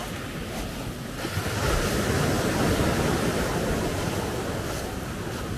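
Small Black Sea waves breaking and washing up a pebble beach, one wave surging in louder about two seconds in and then easing off. Wind buffets the microphone with a low rumble.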